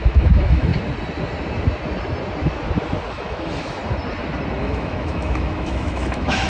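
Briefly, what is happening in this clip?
Steady low rumble of outdoor background noise and wind on a phone microphone.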